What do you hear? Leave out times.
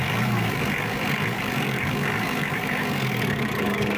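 Mitsubishi 4D56 2.5-litre four-cylinder turbodiesel idling steadily, its injection pump freshly set and the engine sounding dry.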